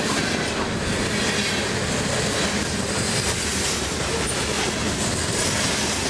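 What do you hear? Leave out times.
A freight train's cars passing close by at speed: a steady loud rumble of wheels on rail, with the repeated clicks of wheels running over rail joints.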